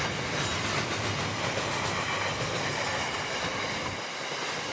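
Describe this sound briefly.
Empty container flat wagons of a long intermodal freight train rolling past, wheels clacking over rail joints with some high wheel squeal.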